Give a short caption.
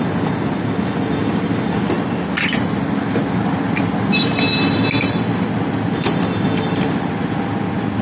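Irregular metal clicks and clinks of a screwdriver and pliers working on a tractor starter motor's solenoid, loosening its terminal nut to take it off.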